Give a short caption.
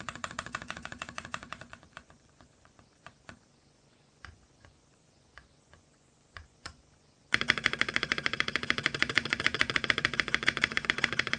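Mechanical keyboard typing on stock Tecware Pearl Salmon tactile switches in a 60% aluminium case and plate.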